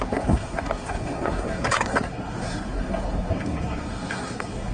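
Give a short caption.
Corvette's LS3 V8 running at low revs some way off, a faint low rumble under a steady patter of small clicks and knocks close to the microphone.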